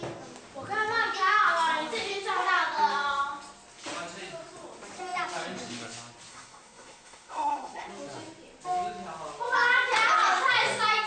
Pupils are for violin tuning, Zoom H6